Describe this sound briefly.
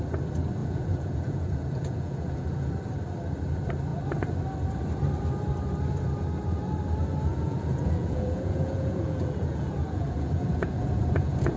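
A car driving on a wet road, heard from inside the cabin: a steady drone of engine and tyre noise, with a faint whine that slowly drifts in pitch.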